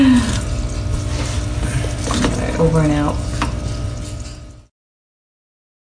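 Short human voice sounds, a laugh-like vocal just after the start and another brief voiced sound about two and a half seconds in, over a low steady hum; the audio cuts off to silence about four and a half seconds in.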